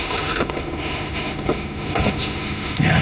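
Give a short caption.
Hand work on a truck's brake master cylinder, tightening its mounting nuts and taking off the plastic reservoir lid: faint scattered clicks and scrapes of metal and plastic.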